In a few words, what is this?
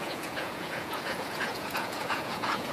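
dog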